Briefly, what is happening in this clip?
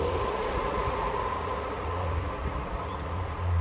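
A passing train dying away down the line: rail and running noise fading.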